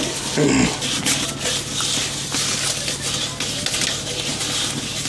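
A bundle of thin sticks stirring in a clay cooking pot, with scattered light clicks and taps as it knocks the pot, and one louder knock just under half a second in.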